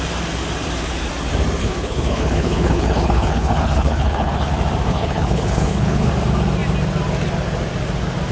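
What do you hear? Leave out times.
Mercedes-AMG C63 sedan's twin-turbo V8 running at low speed.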